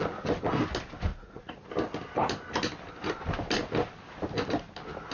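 Irregular knocks, scrapes and rattles of a steel slide-room cable being pulled and worked through the pulleys of a BAL Accu-Slide room mechanism.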